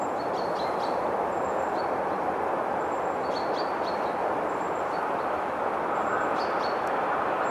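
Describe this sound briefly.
Approaching VR Sr1 electric locomotive and its InterCity train: a steady rumble of the train on the rails that slowly grows louder.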